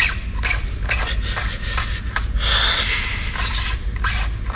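Fingers rubbing and pressing over a painted engine cam cover and its newly stuck-on badge: a run of short, irregular scuffs and taps over a low steady rumble.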